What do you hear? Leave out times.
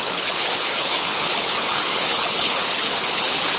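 Steady rain falling on tree foliage, a dense even hiss of drops.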